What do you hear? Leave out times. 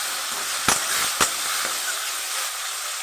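Spice paste of ground cumin, garlic and ginger sizzling in hot oil in a metal kadai as a spatula stirs it.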